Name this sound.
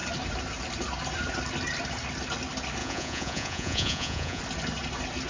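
water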